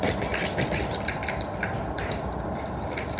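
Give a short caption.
Packaging being opened and cut into by hand: faint, scattered clicks and rustles.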